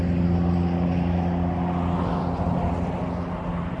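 A motor's steady, even drone that slowly grows quieter.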